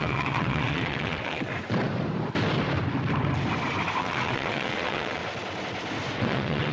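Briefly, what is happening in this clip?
Sustained battle gunfire, machine-gun fire among it, forming a dense, unbroken din with no let-up.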